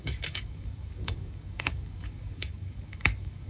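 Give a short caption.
Small LEGO plastic pieces being pulled apart and handled: scattered sharp plastic clicks.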